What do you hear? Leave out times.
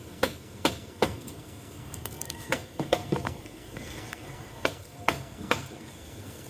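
Hammer blows on the wooden roof framing, sharp strikes at irregular spacing, some in quick pairs or small bunches with short pauses between.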